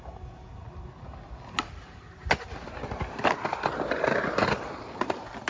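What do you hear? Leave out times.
Skateboard on concrete.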